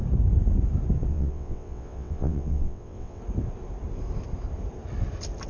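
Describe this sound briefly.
Wind buffeting the camera microphone.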